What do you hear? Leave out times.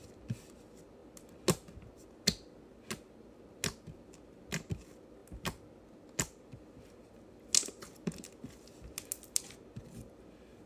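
Homemade slime being squeezed, folded and poked by hand, making sharp clicks and pops in irregular clusters, with a few short pauses between them.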